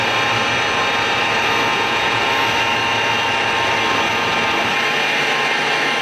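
CNC-converted Precision Matthews PM-727M mill drilling holes in metal angle: the spindle runs with a steady whine under a steady hiss from the coolant spray, with no breaks.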